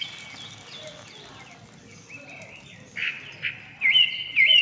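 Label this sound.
bird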